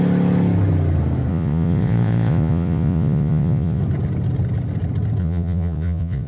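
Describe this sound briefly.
V8 engine of a 1937 Dodge hot rod truck running at high revs, its pitch rising and falling repeatedly as the throttle is worked by hand at the Quadrajet carburetor.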